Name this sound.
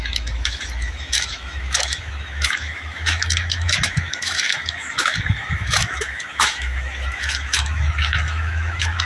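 truck engine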